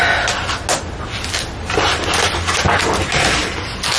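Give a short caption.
Pages of a large cookbook being flipped through by hand: repeated paper rustling with a series of sharp page flaps and snaps.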